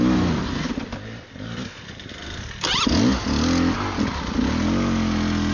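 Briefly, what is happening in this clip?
Beta 300 two-stroke enduro motorcycle engine being ridden hard, its revs rising and falling constantly with the throttle.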